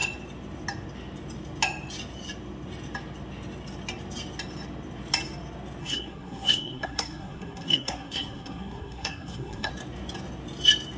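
Stainless steel wire whisk clinking irregularly against a glass bowl while whisking a thin liquid mixture of milk, cream, oil and sugar: light, quick clinks throughout.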